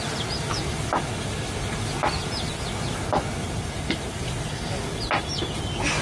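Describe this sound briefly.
Knife blade striking a wooden cutting board while cutting tuber pieces.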